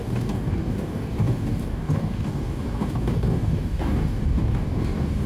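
Street traffic: a steady low rumble of passing vehicles, with a few light scattered clicks.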